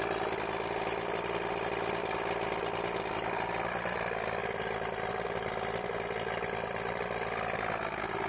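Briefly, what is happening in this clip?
A 1973 Chrysler 70 hp three-cylinder two-stroke outboard running steadily.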